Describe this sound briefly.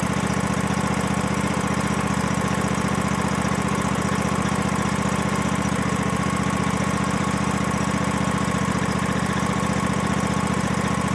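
Husqvarna riding lawn mower's engine running steadily.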